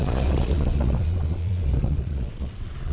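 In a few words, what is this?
wind noise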